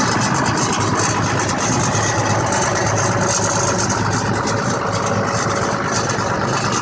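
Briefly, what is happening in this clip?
Vehicle engine running at a steady idle, recorded close up in the open engine bay.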